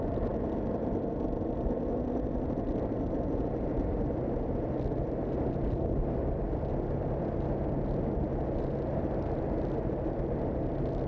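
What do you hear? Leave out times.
A vehicle's engine running under way with heavy road and wind noise.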